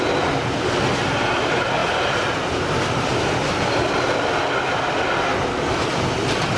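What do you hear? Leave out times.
A freight train of covered hopper wagons rolling past at speed: loud, steady wheel and rail noise with a faint squeal of wheels on rail.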